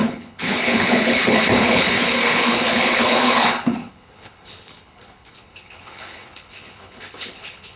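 Electric screwdriver running for about three seconds, driving a screw through the corner panel's lug into a threaded insert in the plastic side panel, then stopping. Light clicks and handling knocks follow.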